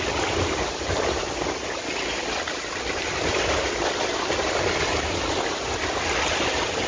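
Steady rushing outdoor ambience with a low rumble underneath, swelling and easing slightly, with no distinct events.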